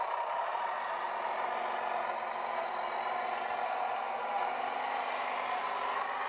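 Simulated diesel truck engine sound played through the small onboard speaker of an RC dump truck's sound module while the truck drives; a steady running note with a rattle in it.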